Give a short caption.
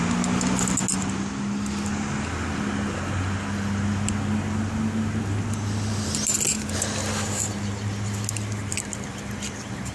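Handling noise.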